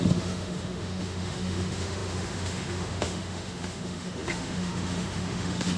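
Steady low machinery hum with a hiss, as of an engine or generator running nearby, with a few light clicks and knocks.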